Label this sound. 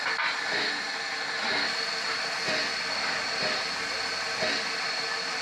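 steam locomotive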